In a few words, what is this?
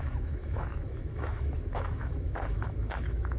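footsteps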